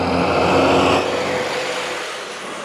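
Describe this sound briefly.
Cars driving past on a highway, their tyre and engine noise swelling and fading with each pass.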